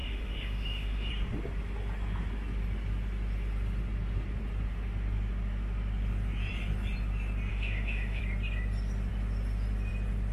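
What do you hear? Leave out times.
Birds chirping in three short runs of quick notes over a steady low outdoor rumble.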